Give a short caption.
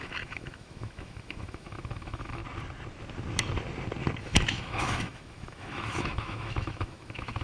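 Rustling, crackling handling noise as a fly angler casts and works the fly line with his hands and arm right by the body-mounted camera's microphone, over a low rumble.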